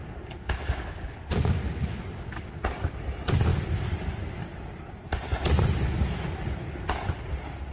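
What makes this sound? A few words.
fireworks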